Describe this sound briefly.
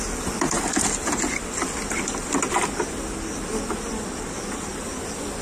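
Honeybees buzzing steadily from an open hive. A few sharp knocks of wooden hive parts being handled.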